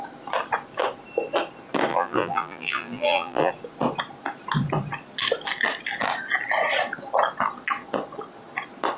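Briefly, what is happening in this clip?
Close-miked chewing of a mouthful of rice eaten by hand: a steady run of many short, quick mouth clicks.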